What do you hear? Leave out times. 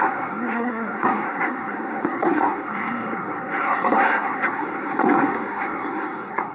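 Tennis rally.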